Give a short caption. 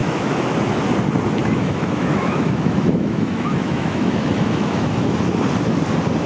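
Ocean surf breaking and washing over the rocks in a steady rush, with wind on the microphone.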